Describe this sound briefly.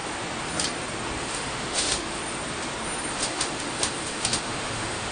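Shock-corded tent pole sections clicking and clacking together as they are unfolded and joined, about a dozen short sharp clicks. Behind them is a steady rush of river and forest ambience with a thin, high, steady whine.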